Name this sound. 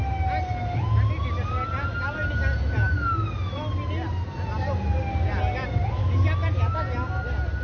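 siren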